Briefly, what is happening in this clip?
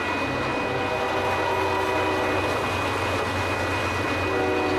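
Steam locomotive running with a heavy rumble and a steady high tone over the noise.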